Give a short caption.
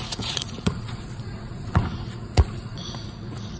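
A basketball bouncing on an asphalt driveway.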